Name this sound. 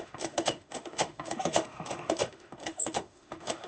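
hydraulic pump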